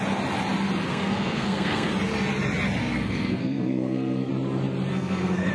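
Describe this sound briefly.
Rally cars driving past one after another, their engines running loud.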